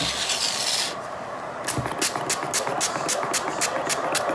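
A condiment bottle being dispensed over a plate of food. A soft hiss lasts about a second, then after a pause comes a quick, even run of about a dozen short, sharp strokes, roughly five a second.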